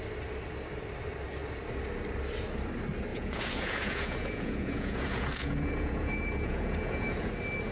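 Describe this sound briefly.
Lorry engine running steadily with road noise, its pitch drifting up and down a little as the truck is driven.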